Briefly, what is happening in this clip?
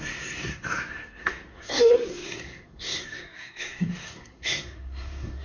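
Wooden spatula scraping and tapping stir-fried vegetables off a metal pan, a scatter of short scrapes and clicks, with soft laughing breaths.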